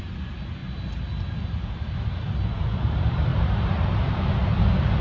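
Jet airliner on the runway, its engine noise growing steadily louder.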